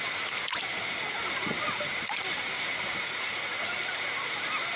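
Two small, sharp water splashes about a second and a half apart, against near silence.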